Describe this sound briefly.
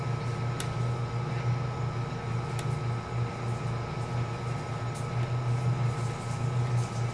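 Stationary JR East E233-series electric train with its onboard equipment running: a steady low hum with a thin steady whine above it and a few faint clicks.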